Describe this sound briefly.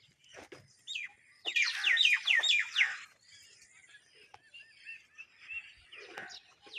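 Small birds chirping and calling.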